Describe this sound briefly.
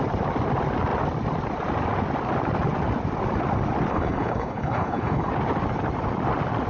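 Motorcycle riding along a busy city street: steady engine and road noise with wind on the microphone.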